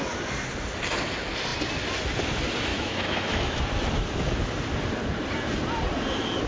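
Wind buffeting the microphone over the sound of water, with a steady low rumble from a large sportfishing yacht's engines as it cruises past.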